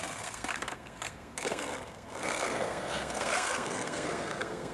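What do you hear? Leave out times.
Skateboard wheels rolling on street pavement, the rolling noise swelling and fading as the board passes several times, with sharp clacks and slaps of the board hitting the ground in between.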